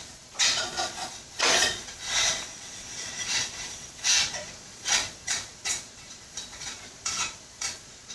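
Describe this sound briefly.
Light metal clinks, knocks and scrapes as a steel control cable with loose ferrules is pulled up through a steel steering column tube on a hooked wire.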